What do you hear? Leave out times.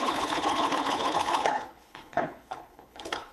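A few sharp scissor snips through fabric.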